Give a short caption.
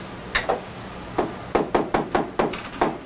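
A run of sharp taps and clicks from a stylus tapping on a tablet screen while writing: a couple of single taps.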